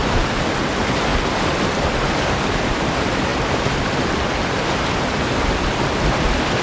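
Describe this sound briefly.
River rapids rushing steadily, a continuous white-water roar. A few brief low bumps of wind on the microphone.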